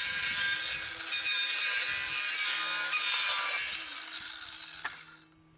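Circular saw cutting through a sheet of OSB: a loud, steady cut for about four seconds, then the sound dies away as the cut ends and the blade spins down. A short knock follows near the end.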